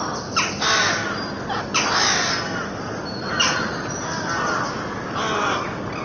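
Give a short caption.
Rooks cawing again and again, over a steady background of smaller woodland birds chirping and singing.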